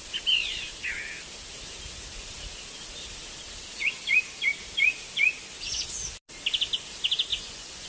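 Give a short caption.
Looped recording of birdsong over a steady outdoor hiss.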